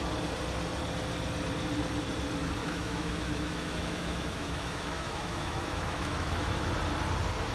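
2014 Hyundai Santa Fe Sport's four-cylinder engine idling steadily.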